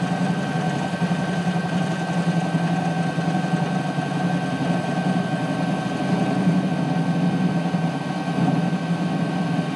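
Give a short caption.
Warco mini lathe running steadily at 600 RPM with a constant whine from its motor and gears.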